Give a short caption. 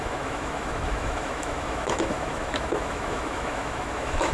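Scattered sharp clicks and light taps over a steady faint hiss.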